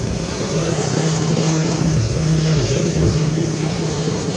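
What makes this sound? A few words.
engine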